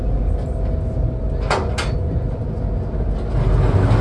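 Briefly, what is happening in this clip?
Ferry engines running steadily, heard from inside the passenger cabin.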